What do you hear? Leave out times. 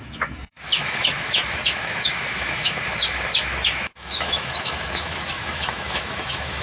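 Free-range chickens clucking in the yard while a knife slices onion on a wooden chopping board.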